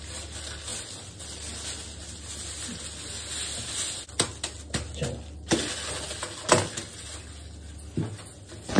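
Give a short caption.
Aluminium foil being crumpled and pressed by hand into a packet around chicken pieces: a crinkling rustle with many sharp crackles.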